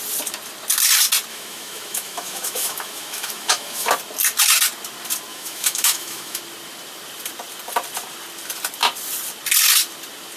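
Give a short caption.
Adhesive tape being pulled off the roll in short rips and pressed onto a canvas's wooden stretcher frame.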